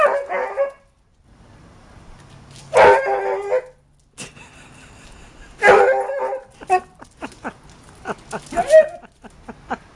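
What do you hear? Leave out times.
Basset hound barking at a chicken.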